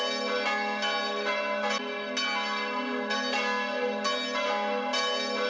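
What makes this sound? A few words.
church bell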